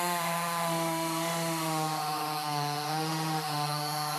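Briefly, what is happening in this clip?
Chainsaw running at high revs while cutting into the base of a standing pine trunk, its pitch sagging and recovering again and again as the chain bites into the wood.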